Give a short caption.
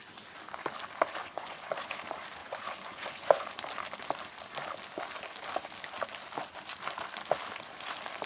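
Wooden chopsticks stirring raw egg through chopped flowers in a stainless steel bowl: a moist, crinkly rustling and squishing with irregular sharp clicks of the chopsticks against the metal bowl.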